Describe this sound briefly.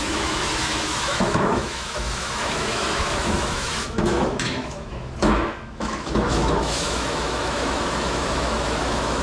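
Steady machine rumble and rush of a commercial dish pit.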